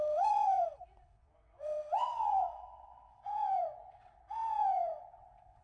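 Nose flute played in four whistled notes, each sliding up in pitch and then falling away; the second is the longest.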